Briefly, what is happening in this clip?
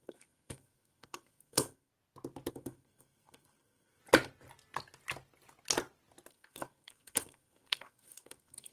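Clear slime with heart-shaped sequins being squeezed, stretched and poked by hand, giving a run of irregular sharp pops and clicks.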